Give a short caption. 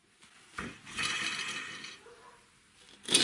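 Steel parts of a homemade roller tool handled on a wooden workbench: irregular clinks, knocks and scraping of metal on metal and wood.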